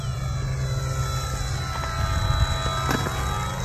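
Electric RC model Hawker Hurricane making a close pass, its Suppo 2217/9 920 kv outrunner motor and propeller giving a steady whine that slowly shifts in pitch as it goes by. A brief click about three seconds in.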